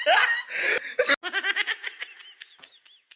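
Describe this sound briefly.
Laughter in quick repeated bursts, broken by abrupt cuts.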